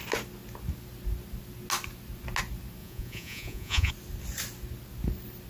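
A handful of sharp, brief clicks and light taps, about six in all, against near silence, from hands handling plastic edible pouches.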